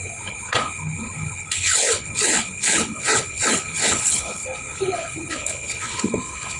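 A sharp click, then about six quick rasping strokes, roughly two and a half a second: something being scraped or rubbed by hand at a transformer-winding bench. A few light ticks follow.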